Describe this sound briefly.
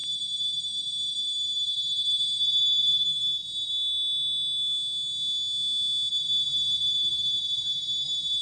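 Piezo buzzer on an embedded safety-alarm board sounding one steady, shrill, high-pitched tone, the alert raised by the board's earthquake (vibration) sensor.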